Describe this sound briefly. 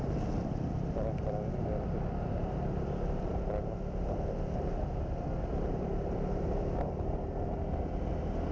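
Wind rushing over the microphone and the Yamaha NMAX 155's single-cylinder engine running steadily while the scooter cruises at about 30 to 35 km/h. The rumble is loud and unbroken.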